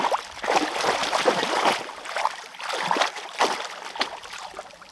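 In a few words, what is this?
wading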